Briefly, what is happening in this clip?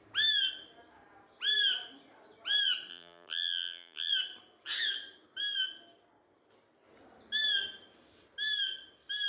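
Pet parakeet calling.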